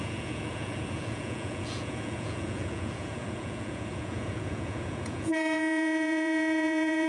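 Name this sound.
diesel locomotive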